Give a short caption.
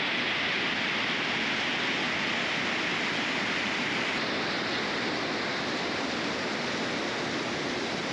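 Glacial meltwater torrent rushing over boulders, a loud steady wash of water. Its level and tone shift abruptly several times.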